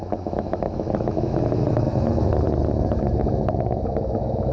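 1980 Saab 900 8-valve Turbo's turbocharged four-cylinder engine as the car drives past, growing louder to a peak about halfway through and then fading as it goes by.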